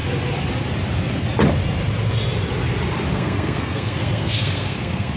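Steady rumble of road traffic, with a single sharp thump about one and a half seconds in and a short hiss near the end.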